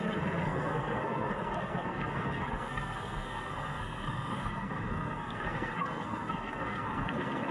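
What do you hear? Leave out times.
Scuba diver's regulator breathing underwater.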